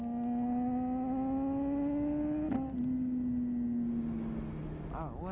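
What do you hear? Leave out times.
BMW S1000RR inline-four engine pulling on the road.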